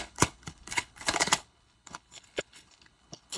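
A tarot deck shuffled by hand: a quick run of card clicks and slaps for about two seconds, then only a few faint clicks as cards are handled.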